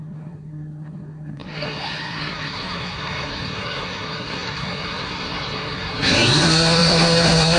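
Global Drone X183 quadcopter's four motors and propellers, heard close from the drone's own camera: the motors start about a second in and settle into a steady idle whine, then about six seconds in they rise sharply to a much louder, steady high whine at takeoff throttle.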